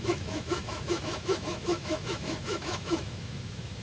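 Hand saw cutting through a log, in quick even strokes about five a second that stop about three seconds in.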